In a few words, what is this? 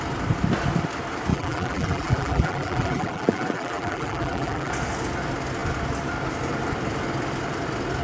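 vehicle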